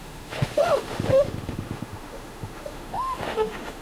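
Six-week-old Brittany puppies giving a few short, high whines while they play, about a second in and again past three seconds, with light rustling on the grass.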